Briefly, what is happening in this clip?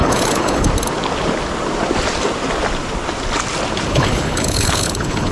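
Surf washing and wind on the microphone while a Daiwa 22 Exist spinning reel is wound in against a hooked tailor.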